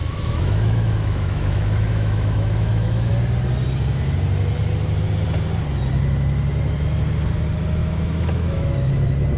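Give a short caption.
Steady low rumble of a vehicle on the move, engine and road noise, with a faint, slowly rising whine above it.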